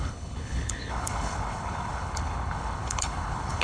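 A few light metallic clicks, one about a second in and a quick pair near the end, over a faint hiss: a small steel locking pin is being worked into the alignment hole of a Honda K24 camshaft sprocket until it locks in.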